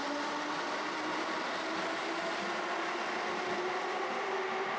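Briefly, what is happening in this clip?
Pre-VVVF Keihan electric train pulling away, its traction motor and gear whine rising slowly and steadily in pitch as it picks up speed. A steady high tone is heard early on and fades out.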